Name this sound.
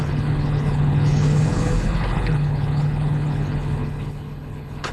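tractor engine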